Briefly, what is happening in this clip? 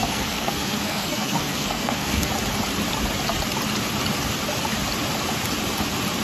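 Water pouring steadily from a pipe spout into a small rock-lined garden pond, a continuous trickling splash.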